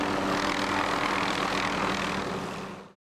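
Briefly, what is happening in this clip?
MD 500 light helicopter in flight, its turbine engine and rotor running steadily with a low hum.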